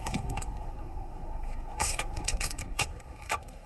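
Low steady rumble inside a car, with a run of sharp light clicks and metallic jingling in the second half.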